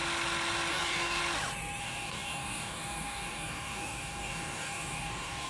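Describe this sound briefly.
Huina RC excavator's small electric motors whining steadily as its boom and arm move.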